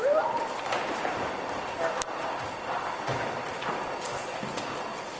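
Large gym hall ambience during a grappling bout: bare feet shuffling and slapping on the wooden floor, with indistinct distant voices, a short rising call near the start and a sharp click about two seconds in.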